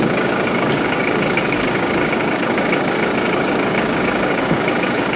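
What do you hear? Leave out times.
Safari vehicle's engine idling steadily.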